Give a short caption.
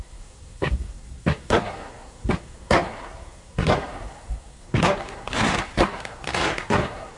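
Lesli Fireworks 'Texas Tornado' multi-shot consumer firework cake firing its tubes in quick succession.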